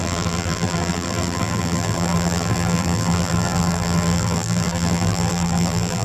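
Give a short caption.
Steady background noise.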